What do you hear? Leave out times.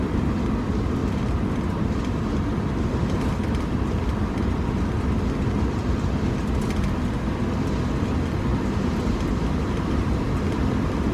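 1949 Ford's flathead V8 running while driving, heard from inside the cabin with the window open, a steady low drone mixed with road and wind noise.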